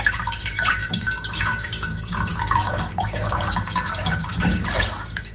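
Drain water trickling and splashing out of an opened plastic P-trap into a stainless steel bowl, dying away near the end. The water passing freely through the trap shows the trap itself is clear and the clog lies further down the drain.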